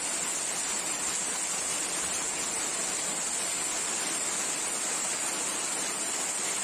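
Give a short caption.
Heavy downpour with hail, a loud, steady, dense hiss of rain.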